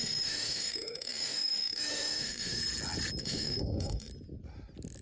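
Fishing reel cranked as a hooked fish is fought: a fast, ringing, ratchet-like clicking and whirring with a steady high tone, plus rod-handling rustle, fading out about four seconds in.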